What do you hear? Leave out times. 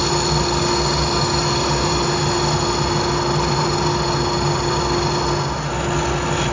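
Wood lathe running while a turning tool cuts a spinning red eucalyptus handle blank, a continuous scraping, shaving sound.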